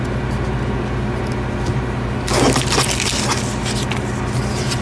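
Paper-stock baseball cards rustling and clicking as a stack is thumbed through and cards are set down on a pile. The handling comes in a short burst about two and a half seconds in, over a steady low hum.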